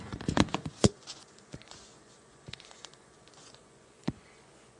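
A few sharp taps and knocks from a phone being handled and its screen tapped: three close together in the first second, a few fainter ones after, and one more about four seconds in.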